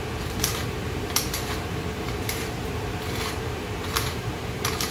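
Pepper mill grinding black pepper in about nine short strokes at uneven intervals, over a steady background hiss.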